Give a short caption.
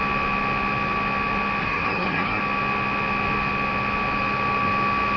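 Steady hiss with a constant electrical hum and a thin steady whine; no distinct events.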